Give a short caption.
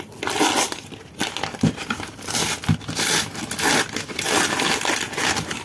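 Wrapper of an F1 Turbo Attax trading-card jumbo pack being torn open and crinkled by hand, in irregular rustles.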